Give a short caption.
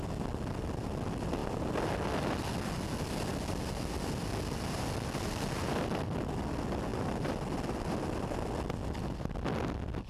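Skydiving freefall wind rushing loudly over a helmet-mounted camera's microphone.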